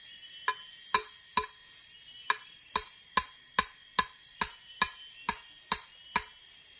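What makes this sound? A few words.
hammering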